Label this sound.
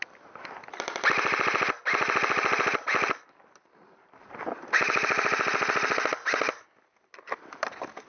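airsoft gun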